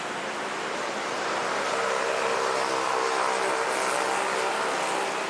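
Road traffic on a busy multi-lane avenue: a steady noise that swells from about a second in as an engine passes close with a steady hum, then eases near the end.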